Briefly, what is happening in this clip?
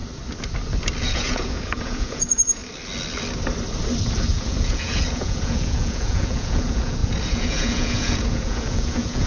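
Mountain bike riding on a dirt trail: steady wind rush on the microphone, with tyre and bike noise.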